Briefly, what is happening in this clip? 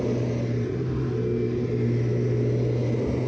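Kirby G6 upright vacuum cleaner running steadily while sucking up wood shavings from carpet, its motor hum shifting in pitch now and then as the load on the nozzle changes.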